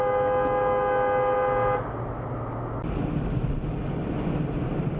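A car horn held in one long, steady two-tone blast that cuts off about two seconds in. It is followed by road noise and a low engine hum from inside a moving car.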